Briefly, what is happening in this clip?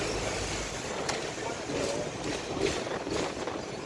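Ride noise on the upper deck of a moving Hong Kong double-decker tram.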